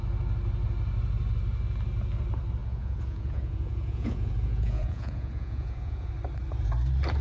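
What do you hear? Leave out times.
Range Rover P38 engine running at low speed as the 4x4 crawls up a rock step off-road.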